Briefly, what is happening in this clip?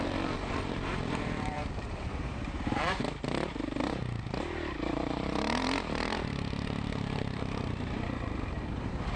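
KTM 525 SX four-stroke single-cylinder dirt bike engine under way on a trail, heard close up from the rider's helmet.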